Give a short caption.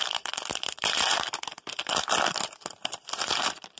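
Foil wrapper of a 2016 Optic football card pack crinkling and tearing as it is ripped open by hand.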